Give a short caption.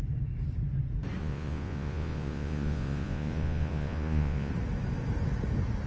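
Steady low rumble of road traffic.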